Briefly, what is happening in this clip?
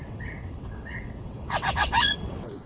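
Green magpies calling.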